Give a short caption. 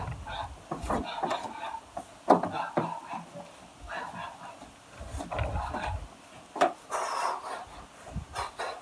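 Quick, irregular clicks and clinks of the metal plates on small spin-lock dumbbell bars, shaken with each punch while shadow boxing, over the man's breathing.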